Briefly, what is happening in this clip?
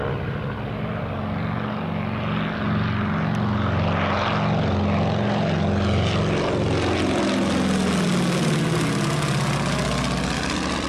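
Avro Anson Mk I's two Armstrong Siddeley Cheetah radial engines running at high power as the aircraft climbs out and flies past.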